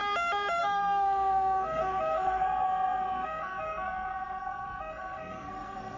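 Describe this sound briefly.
Ambulance two-tone siren alternating between a high and a low note.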